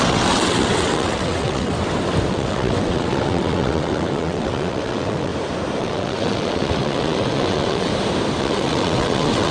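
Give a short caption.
Sea surf washing in steadily.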